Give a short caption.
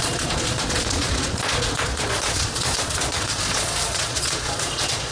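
Vegetable fried rice sizzling and crackling in a hot wok over a high flame, with scattered sharp ticks from grains popping in the oil.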